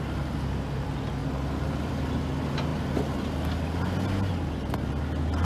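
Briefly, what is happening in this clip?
Jeep Wrangler engine running at low revs under load as it crawls up a steep dirt climb, with a few faint clicks.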